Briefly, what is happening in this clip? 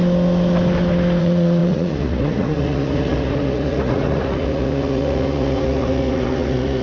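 Honda CBR600RR's inline-four engine pulling at road speed over a steady rush of air and road noise. Its pitch climbs slowly.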